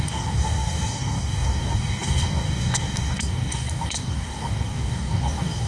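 Steady low outdoor rumble with a faint high hum, broken by a few sharp dry clicks and crackles about two and a half to three and a half seconds in: a baby long-tailed macaque picking through dry leaves and food scraps on a stone ledge.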